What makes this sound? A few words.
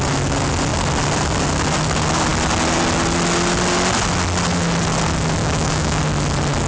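race car engine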